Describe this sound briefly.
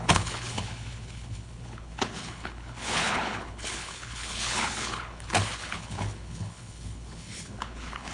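Sponges squeezed by hand in a basin of thick soapy foam.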